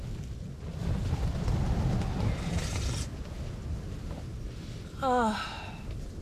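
Strong wind buffeting the tent and rumbling on the microphone, a gust swelling louder about a second in and easing off. Near the end, a short wavering "ah" from a person.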